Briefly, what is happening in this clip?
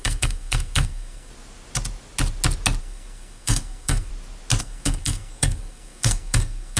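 Built-in keyboard of a Dell Inspiron 15 3000 laptop typed slowly by hunt and peck with the index fingers, keys struck a little harder than needed.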